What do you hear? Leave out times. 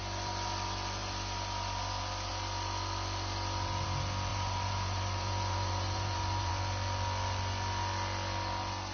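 Airbox ECO50 oil-free 50-litre, 230 V air compressor running steadily.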